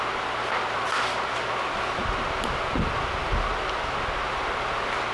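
Steady room tone, a low even hiss, broken by a few faint clicks and some soft low thuds near the middle.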